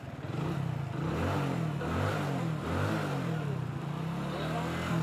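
Hero Passion Pro's single-cylinder four-stroke engine running just after starting, its pitch rising and falling repeatedly as the speed varies. A new timing chain kit, tensioner and oil pump gear are fitted, and the engine now sounds good to the owner.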